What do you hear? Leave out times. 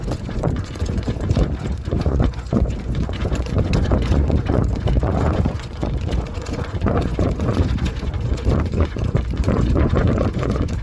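Dog-pulled Sacco cart rolling over a paved road: a steady rumble from the wheels with frequent light rattles and knocks from the cart's frame and shafts.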